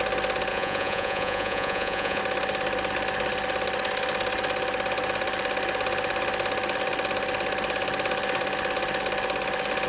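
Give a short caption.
Cine film projector running: a steady, unchanging mechanical noise with constant tones held through it.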